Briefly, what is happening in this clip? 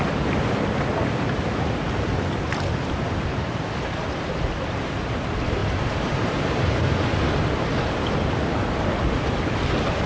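Sea surf breaking and washing among boulders on a rocky shore.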